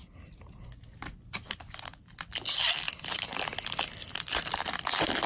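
Foil Magic: The Gathering booster pack wrapper being crinkled and torn open by hand. The crinkling starts about one and a half seconds in, with a sharp loud rip a little after five seconds.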